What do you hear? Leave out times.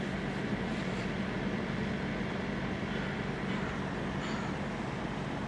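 Steady low diesel drone of a heavy truck idling close by, over the rolling noise of a long freight train's boxcars passing through the crossing.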